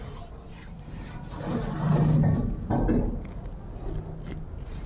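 Bare hands rubbing and smoothing wet clay on the wall of a mud stove, a soft scraping and rubbing. A louder, brief sound with a low pitch comes from about one and a half to three seconds in.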